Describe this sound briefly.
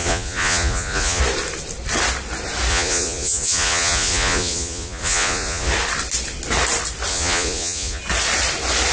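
Hands kneading and squeezing a crumbly, dry meal-based fishing bait mixed with duck eggs and ripe banana in a plastic basin: soft, irregular rustling squishes as handfuls are worked and dropped.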